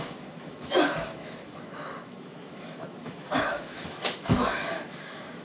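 A woman breathing hard during burpee jump tucks, with about four loud breaths, and dull thuds of bare feet landing on a carpeted floor, the heaviest about two-thirds of the way through.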